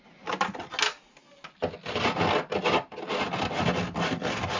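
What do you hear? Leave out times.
Hand-sanding the edge of a round cut-out in a panel with a small piece of sandpaper.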